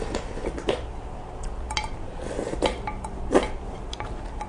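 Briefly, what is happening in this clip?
Wooden spoon scraping and clicking against a ceramic bowl, with close-up eating mouth sounds as the bowl is tipped to the mouth.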